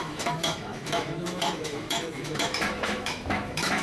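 A hammer beats on a copper pot at an even pace of about two blows a second. Each blow gives a sharp metallic strike with a short ring: a coppersmith working the metal by hand.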